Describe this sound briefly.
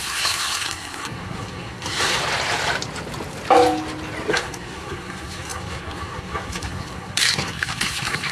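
Water splashing and dripping as food is rinsed and lifted by hand in stainless steel bowls, in several short splashes.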